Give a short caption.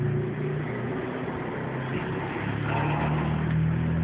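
An engine running steadily, its hum stepping slightly in pitch a couple of times.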